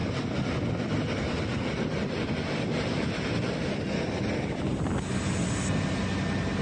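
Steady engine and road noise of a moving bus, heard from inside its front cabin. A brief hiss joins in the high end about five seconds in and cuts off about a second later.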